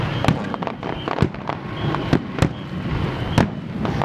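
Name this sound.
fireworks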